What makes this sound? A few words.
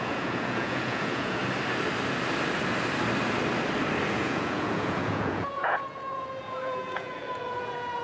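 siren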